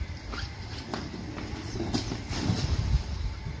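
Irregular light knocks and clicks from a coiled corrugated pool vacuum hose being handled and carried, with footsteps on the pool deck, over a steady low rumble.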